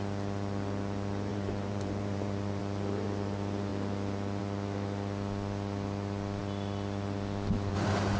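Steady electrical mains hum in the church's microphone and sound system. About seven and a half seconds in there is a short thump, and then a louder hiss comes in.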